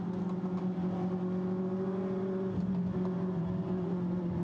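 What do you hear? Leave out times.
Legends race car engine heard from inside the cockpit, running at steady low revs.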